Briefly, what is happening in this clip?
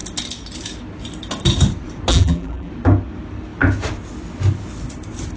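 Metal clamps being released and handled, clinking and knocking against wooden sawhorses, along with the taped aluminium plate being shifted. A string of irregular clicks and clanks, with no steady tool noise.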